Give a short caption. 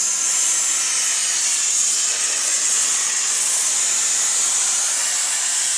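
CNC plasma cutter's torch cutting steel plate, a loud steady hiss of the arc and cutting air.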